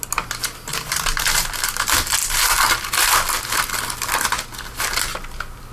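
Foil wrapper of a trading-card pack crinkling and tearing as it is opened, a run of quick crackles that is loudest about two and a half to three and a half seconds in and then dies away.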